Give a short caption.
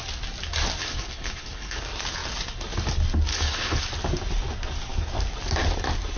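Crinkling of plastic card-pack wrappers and trading cards being handled, with scattered sharp clicks.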